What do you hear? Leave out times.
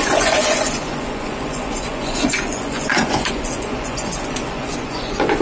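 Light clicks and clatter of hard kitchenware being handled.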